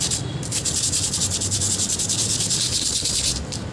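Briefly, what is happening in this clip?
A refrigerator compressor's small metal valve plate scraped quickly back and forth by hand on a sheet of sandpaper.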